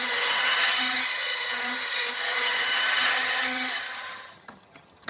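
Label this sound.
rotary tool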